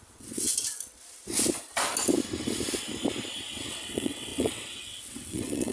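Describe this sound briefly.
Irregular knocks, clicks and rustling of hand and tool work on a water booster pump's fittings.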